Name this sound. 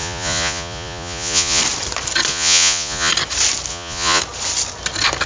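axe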